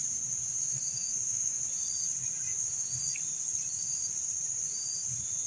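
Insects calling: a steady high trill, with a faint short chirp repeating about twice a second.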